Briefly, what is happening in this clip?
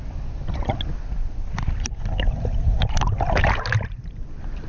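Seawater sloshing and gurgling around an action camera moving at and just below the surface, with irregular splashes and bubbles and a steady low rumble of water against the housing.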